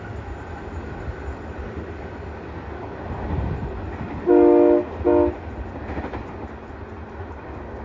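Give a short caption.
Diesel train running with a steady low rumble.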